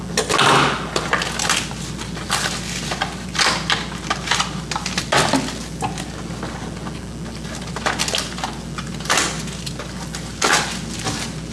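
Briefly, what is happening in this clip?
Trading-card packaging being handled on a tabletop: cardboard box and foil-wrapped packs knocked, tapped and rustled in irregular clicks and thumps.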